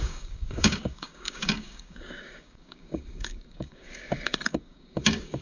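Handling noise as a just-caught crappie is held and unhooked by hand: irregular small clicks, taps and rustles.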